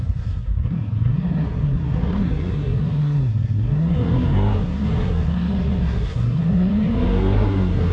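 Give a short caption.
Polaris RZR side-by-side engine revving hard in repeated rises and falls as it claws through deep mud.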